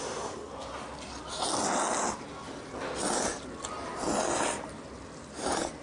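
Jjajangmyeon noodles in black bean sauce being slurped from a bowl. A longer, louder slurp comes about one and a half seconds in, then shorter slurps about once a second.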